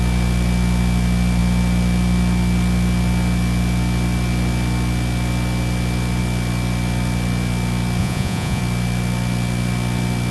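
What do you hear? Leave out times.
Steady electrical mains hum with a stack of low overtones, a thin steady high tone and an even hiss: the background noise of an old film-to-VHS transfer. No sound from the aircraft or the fuel truck is heard.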